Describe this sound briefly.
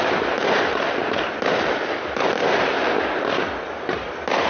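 Fireworks display: aerial shells bursting in rapid succession, a dense, near-continuous run of bangs and crackles.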